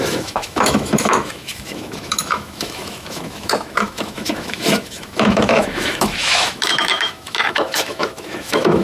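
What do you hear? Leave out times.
Wrench clinking and scraping on the bolts of the water pump pulley on a Ford 2.0 engine as they are loosened, in irregular bursts of metal clicks.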